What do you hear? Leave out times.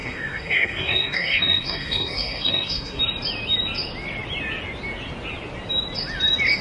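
Birds chirping.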